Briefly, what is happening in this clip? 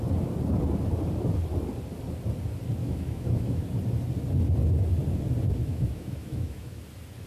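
Thunder rolling over falling rain.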